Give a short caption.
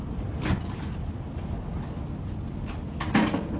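Wooden cabinet panels knocking as a panel is worked loose and handled.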